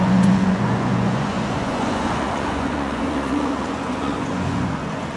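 Road traffic passing close by: car engines running over a steady noise of tyres on the road, loudest in the first second or so.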